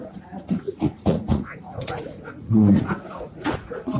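Dining-hall background of scattered knocks and clatter and murmuring voices, with one short, louder call about three seconds in.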